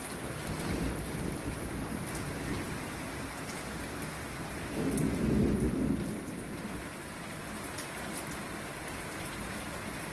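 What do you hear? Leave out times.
Steady rain falling in a thunderstorm.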